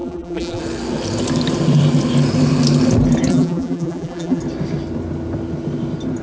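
Kitchen faucet running water onto a 5K Shapton whetstone set over a steel sink. It starts about half a second in and runs for about three seconds before shutting off.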